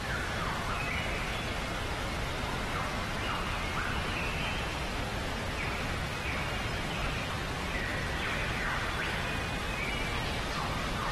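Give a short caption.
Dawn chorus of forest birds.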